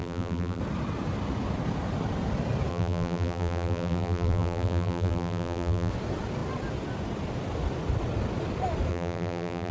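Steady wash of surf breaking on a sandy beach, with wind gusting on the microphone as low rumbles.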